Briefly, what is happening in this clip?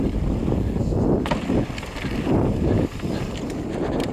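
Mountain bike descending a rocky dirt trail at speed, picked up by a camera mounted on the bike or rider: a dense rattle of tyres, frame and components over rocks and roots.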